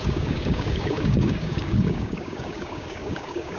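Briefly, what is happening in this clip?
Water trickling and lapping around a kayak as it is paddled, paddle blades dipping and dripping, with a few low bumps.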